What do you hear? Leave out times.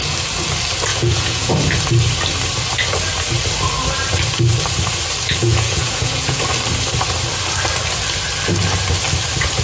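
Paneer cubes frying in oil in an iron kadai: a steady sizzle with scattered sharp pops and crackles.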